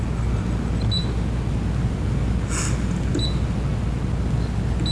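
Brother PE770 embroidery machine's touchscreen giving short, high beeps as its keys are pressed: one about a second in, another past the midpoint, and a quick run of beeps near the end. There is a brief soft rustle a little before the midpoint.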